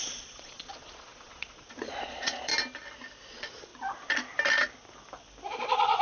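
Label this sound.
goat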